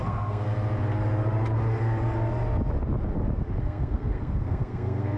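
Small scooter-type moped engine running hard as it is ridden, its pitch rising and falling with the throttle. The sound changes briefly about two and a half seconds in.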